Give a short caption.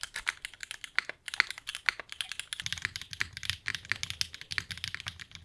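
Fast, continuous typing on mechanical keyboards with linear switches.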